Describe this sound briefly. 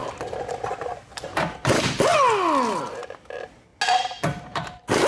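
Pneumatic impact wrench on an air hose, run in several short bursts to break loose and spin off a car wheel's lug nuts. Each burst ends with a falling whine as the tool spins down.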